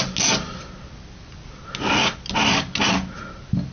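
Pen dipped in ink scratching across drawing paper in quick strokes: two rasps at the start and three more about two seconds in. A soft knock comes near the end.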